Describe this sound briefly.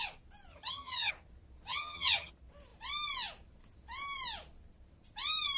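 Week-old kittens mewing.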